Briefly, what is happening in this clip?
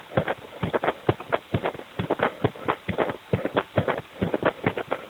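Heartbeat picked up by a small microphone resting on a bare chest: a quick, uneven run of quiet clicks.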